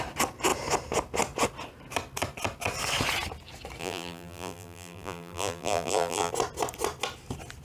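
Ink blending tool dabbing on a Ranger Distress ink pad and onto paper edges: quick tapping clicks in runs, with a brief rubbing sound about two and a half seconds in and a pause in the middle.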